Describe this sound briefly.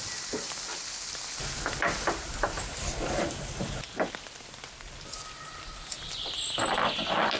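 A guy line and its metal coil-spring tensioner being handled: scattered rustles of cord, with sharp clicks and light knocks now and then.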